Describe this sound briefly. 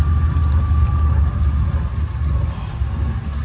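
Lifted mud-bog pickup on oversized tyres driving through a water-filled mud pit, with its engine running under a steady low rumble.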